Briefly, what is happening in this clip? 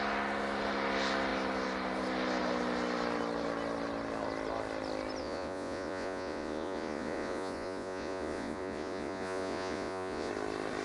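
Distant drone of a 1/3-scale model Cub's 100 cc engine and propeller in flight.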